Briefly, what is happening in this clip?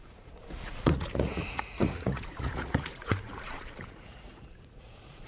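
A large catfish thrashing and splashing at the water's surface beside a kayak as it is released.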